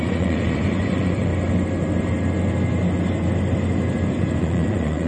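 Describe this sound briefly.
Steady low rumble and hum of distant engines and machinery across a harbour.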